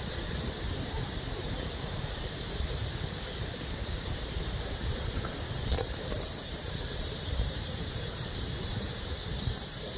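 Steady faint outdoor background noise: a high hiss over a low rumble, with one small click about five and a half seconds in.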